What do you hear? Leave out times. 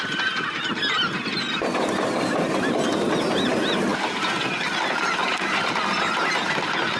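Seagulls calling over a rapid clatter of clicks and slaps as fish are shaken out of a gill net and drop onto the boat.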